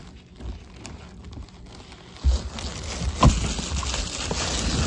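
Rustling and crinkling of plastic packaging as a hand rummages in a cardboard delivery box, starting about halfway in, with a couple of soft thumps.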